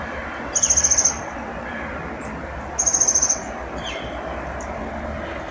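A small bird gives two short, very high, rapid trills about two seconds apart, with a few faint high call notes after them, over a steady background hiss.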